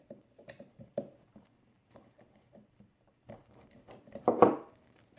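Small metal clicks and taps of an Allen key and steel screws being handled while the side bracket of a 3018 CNC router is unscrewed, with a louder clatter about four and a half seconds in.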